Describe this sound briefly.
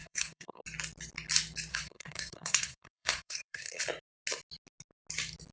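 Sheets of paper crinkling and rustling in short, irregular crackles as hands fold and tuck the pieces of an origami ninja star together.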